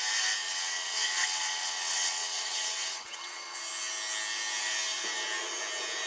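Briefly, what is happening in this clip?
Turning tool cutting a partly seasoned spalted ash bowl blank spinning on a wood lathe: a steady hiss of shavings, broken many times by short pauses as the tool comes off the wood.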